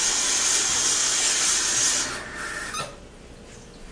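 Water running in a steady hiss, which stops about two to three seconds in.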